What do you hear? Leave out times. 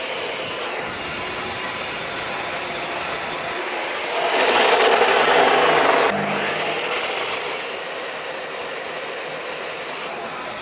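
A power tool cutting steel stock: a short steady cut that stops abruptly, a few knocks and clicks of the workpiece being handled.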